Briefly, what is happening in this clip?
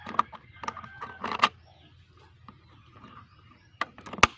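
Screwdriver clicking and scraping against a mini chainsaw's steel chain-brake band and plastic clutch cover as the band is pried loose.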